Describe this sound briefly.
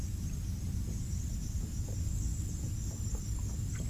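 Night insects trilling steadily, high-pitched with a fast pulse, over a steady low rumble.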